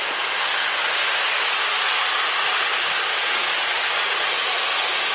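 Steady, even hiss of outdoor background noise that does not change throughout.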